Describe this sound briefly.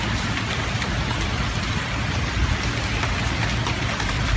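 Steady rain, with scattered single drops tapping close by.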